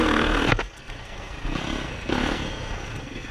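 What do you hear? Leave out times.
Dirt bike engine revving up and down under throttle on a rough trail, with sharp knocks and clatter from the bike over the ground and brush scraping past.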